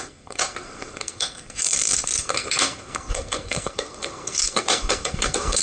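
Clicks and rattles of a vacuum cleaner's metal telescopic tube being slid and locked by hand, with a brief scraping slide about two seconds in.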